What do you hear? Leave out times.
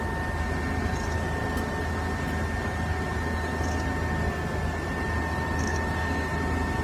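Seaplane's propeller engine running steadily, heard from inside the cabin as the plane taxis on the water: a constant low drone with a steady whine over it.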